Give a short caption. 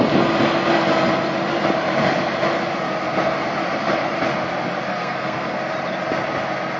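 New Holland T8390 tractor's six-cylinder diesel engine working hard as it pulls a three-furrow plough.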